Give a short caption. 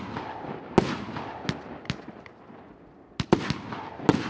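A 49-shot, 1.2-inch consumer firework cake firing shot after shot.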